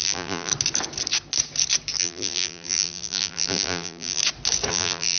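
UK 50p coins clicking and scraping against one another as a thumb slides them off a stack held in the palm, one at a time: a fast, irregular run of small metallic clicks.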